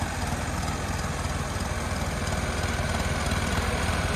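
Diesel tractor engines of a Ford 3600 and a John Deere running steadily with a fast low pulse, growing a little louder toward the end.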